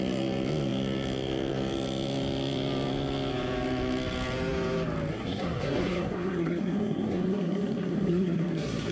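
Kawasaki KMX125 two-stroke single-cylinder dirt bike engine running under way, its note rising and falling with the throttle and dipping briefly about halfway through.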